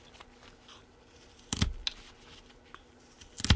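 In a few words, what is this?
carving knife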